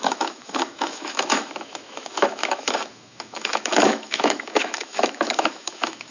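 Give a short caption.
Handling noise: irregular rustling, clicks and knocks as plastic dolls are moved about a toy car close to the microphone.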